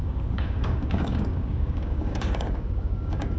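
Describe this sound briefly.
Ratchet binder and steel load chain being worked to tighten a chain over steel I-beams: scattered metal clicks and clanks, several of them, over a steady low rumble.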